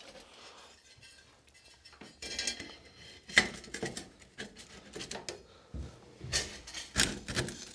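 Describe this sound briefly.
Stainless-steel stove flue pipe sections clinking and clanking as they are handled and fitted together.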